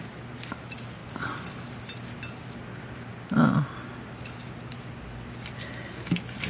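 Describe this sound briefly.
Costume jewelry being handled and untangled: scattered light clinks and jingles of beaded necklaces, chains and metal bangles.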